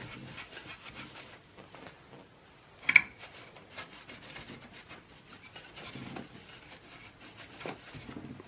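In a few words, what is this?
paper towel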